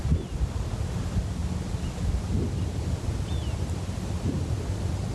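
Wind buffeting the microphone: a gusty low rumble that rises and falls, with a few faint short high chirps.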